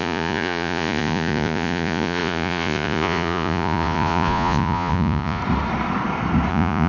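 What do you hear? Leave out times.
Express train hauled by a WAP-7 electric locomotive running past at about 105 km/h.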